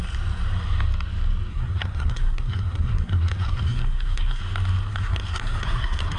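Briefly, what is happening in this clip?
Car driving through rain on a wet road, heard from a camera mounted low on the outside of the car: a steady low rumble with the hiss of tyres and spray on the wet pavement over it.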